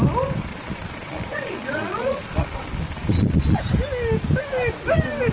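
Dog whining and yipping over and over, short calls that rise and fall in pitch, with scuffling thuds and a loud thump about halfway through.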